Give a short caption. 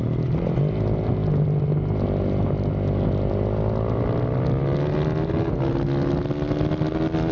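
Yamaha YZ450FX single-cylinder four-stroke engine under hard riding on a track. Its revs climb and fall several times as the bike accelerates out of corners and slows into them.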